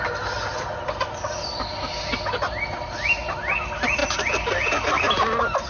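Hens clucking; partway through one hen gives a run of about seven quick rising calls in a row. A single thump sounds about five and a half seconds in.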